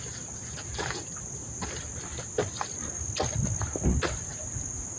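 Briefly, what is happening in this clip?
A steady, high-pitched chorus of crickets chirping.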